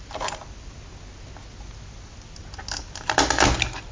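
Hands handling wires on a wiring board and pushing a wire connector onto a terminal. A faint rustle comes first, then a quick cluster of clicks and rattles about three and a half seconds in.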